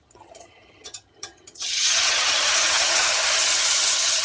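A metal ladle clinks a few times in a steel pot of millet dosa batter. About two seconds in, batter poured onto a hot cast-iron dosa pan starts a loud, steady sizzle.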